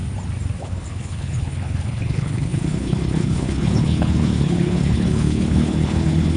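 A small engine running steadily, its drone growing louder about halfway through as it comes closer.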